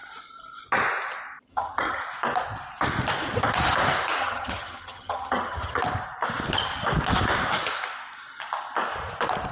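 Table tennis rally: the ball clicking sharply off the bats and the table in a quick, even back-and-forth, about two hits a second, starting about a second in.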